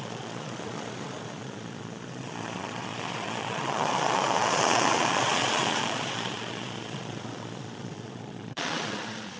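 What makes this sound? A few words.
waves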